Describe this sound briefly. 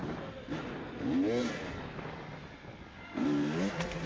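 Enduro dirt bike engine revving up and down as the throttle is opened and closed.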